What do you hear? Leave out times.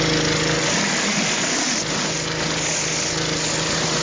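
Pressure washer running at a steady pitch while a 14-inch BE Whirl-a-Way surface cleaner is pushed over concrete, its spinning water jets spraying with a constant hiss.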